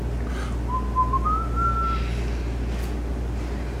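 A person whistling briefly: a short note that steps up to a higher held one, lasting about a second and a half, over a steady low hum.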